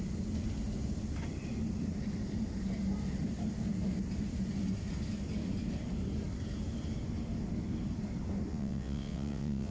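High Speed Train (InterCity 125) Mark 3 coaches rolling slowly past as the train arrives, under a steady low engine drone.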